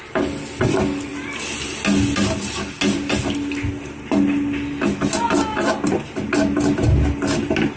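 Wooden spatula stirring beef in simmering water in a metal wok, with irregular knocks and scrapes against the pan.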